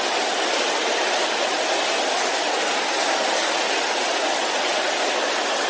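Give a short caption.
A large congregation praying aloud all at once: a steady, dense roar of many voices with no single words standing out.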